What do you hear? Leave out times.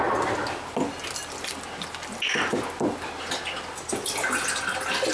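Borscht being ladled from a pot into a ceramic bowl: soup splashing and dripping, with several sharp clinks and knocks of the ladle and bowl against the pot.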